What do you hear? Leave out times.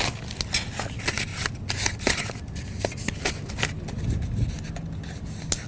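Packing material being stripped off a new bicycle.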